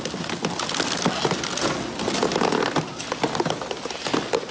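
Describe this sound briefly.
Twin-shaft shredder's toothed cutting discs tearing through white plastic panels, with a dense, constant crackle of plastic cracking and snapping.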